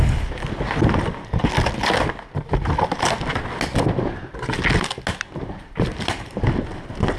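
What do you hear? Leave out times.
Cardboard shipping box being handled and opened, with irregular knocks, scrapes and the crinkling of the plastic bag around a goose decoy.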